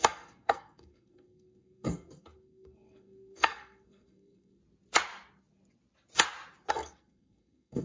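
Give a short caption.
Chef's knife cutting fruit on a wooden chopping board: irregular sharp knocks of the blade striking the board, some in quick pairs and clusters.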